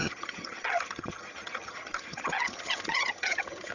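Light clicks and knocks of hand work on a motorcycle's intake hose and clamp, with a few short squeaks, one of them a quick rattling squeak about three seconds in.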